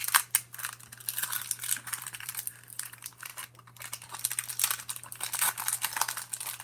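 Paper wrapper of a 1988 Topps Mini baseball card pack being torn open and crumpled by hand: a dense run of irregular crinkles and crackles over a steady low hum.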